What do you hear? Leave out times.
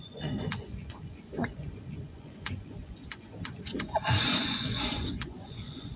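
Scattered small clicks and taps at irregular intervals.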